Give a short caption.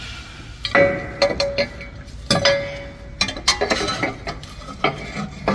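Metal parts clinking and knocking as a metal cover plate is offered up and fitted under a pickup's transmission.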